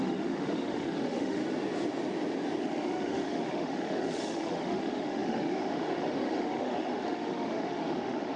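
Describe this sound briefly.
Electric multiple unit running through the station, a steady loud rumble and rattle of wheels on rail.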